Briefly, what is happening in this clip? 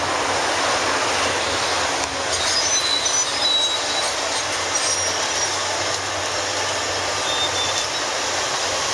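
Hitachi ZX870-3 large demolition excavator working in rubble: a steady, loud run of engine and hydraulic noise with the bucket and tracks grinding through concrete debris.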